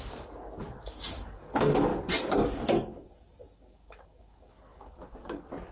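A run of knocks and scrapes, loudest about one and a half to two and a half seconds in, then near quiet with a few faint ticks.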